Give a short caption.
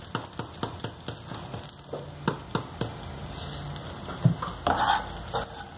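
Rice, onion and spice paste frying in oil in a nonstick pan, with a wooden spatula scraping and stirring through it: a steady scatter of small crackling ticks, a few louder.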